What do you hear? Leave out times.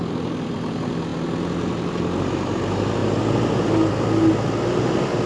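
JCB backhoe loader's diesel engine running as the front loader bucket pushes into and lifts sand, the engine note shifting with the work.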